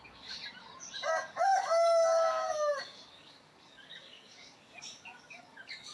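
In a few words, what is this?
rooster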